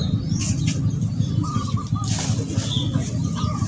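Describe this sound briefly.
Birds chirping faintly in short scattered calls over a low steady background hum, with a few brief soft brushing noises from hands and a stick working loose growing medium in a seedling tray.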